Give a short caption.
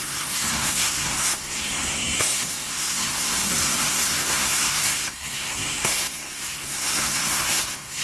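CNC plasma cutter's torch cutting 2 mm galvanized steel sheet.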